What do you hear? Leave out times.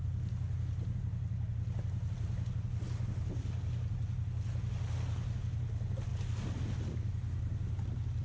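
Side-by-side UTV engine running steadily at low speed while backing a loaded jet-ski trailer.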